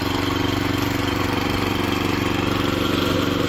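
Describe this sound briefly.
Riding lawn mower's engine running at a steady pitch.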